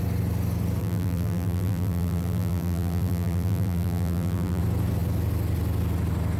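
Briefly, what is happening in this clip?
Military vehicle engine running steadily as it drives across rough grassland.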